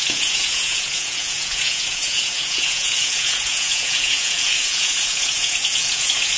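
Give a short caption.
Masala-marinated fish pieces sizzling in shallow hot oil in an iron kadai, a steady hiss, with a few sharp clicks as the pieces are laid in and moved with a steel spoon.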